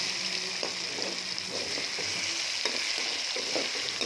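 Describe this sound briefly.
Potato chunks and meat sizzling in hot oil in a metal pot while a metal ladle stirs them, clinking against the pot a few times.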